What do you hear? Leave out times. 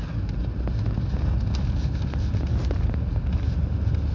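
Car cabin noise while driving on a packed-snow road: a steady low rumble of engine and tyres, with scattered light knocks from underneath the car.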